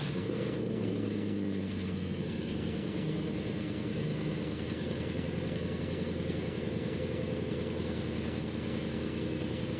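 Audi B7 RS4's 4.2-litre naturally aspirated V8 on a cold start, through the standard exhaust with its resonators removed. The start-up flare dies away in the first half-second, and the revs ease down over the next second or two into a steady idle.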